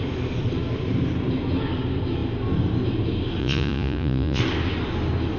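Steady low rumble of ice-rink ambience during a hockey game, with two sharp clacks about three and a half and four and a half seconds in.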